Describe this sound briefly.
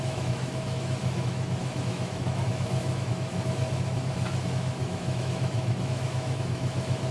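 Steady low machine hum with a faint constant higher tone over it, unchanging throughout.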